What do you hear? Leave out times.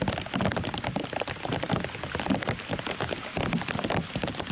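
Steady rain falling: a dense, even run of small drop hits.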